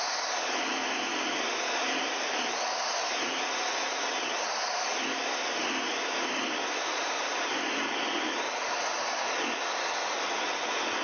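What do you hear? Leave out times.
Cockpit noise inside a CT-114 Tutor jet in formation flight: a loud, steady rush of turbojet engine and airflow noise with a slow wavering in its tone.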